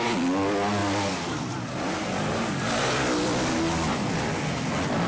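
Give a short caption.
Motocross bikes racing, engines revving hard and falling back again and again, the pitch rising and dropping as the riders open and close the throttle.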